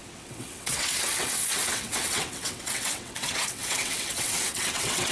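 Paper crinkling and rustling as an Italian greyhound puppy bites, shakes and drags it, a quick irregular run of crackles starting about half a second in. Near the end it cuts off and a low steady hum begins.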